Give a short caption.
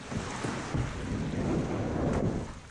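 Plastic sit-on-top kayak hull grinding and scraping over beach pebbles as it is pushed down into the sea, in several loud rough spells.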